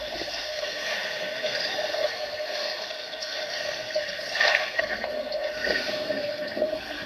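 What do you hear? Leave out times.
Water in a diving pool, heard up close as a steady rushing with scattered bubbling and a faint steady hum underneath.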